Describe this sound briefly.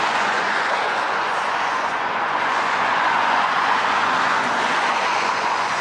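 Semi-truck diesel engines and heavy highway traffic going by close at hand, with steady tyre and road noise.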